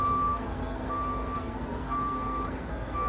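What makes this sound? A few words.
reverse alarm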